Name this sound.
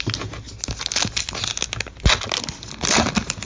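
card pack wrapper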